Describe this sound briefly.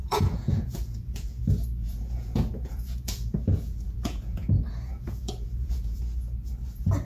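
Irregular thumps and scuffs from kicking legs in canvas sneakers, about ten knocks.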